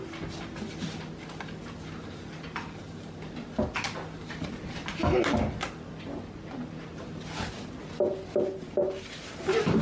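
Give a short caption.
Thin plastic wrapping crinkling and rustling in short bursts as it is pulled off a new ukulele.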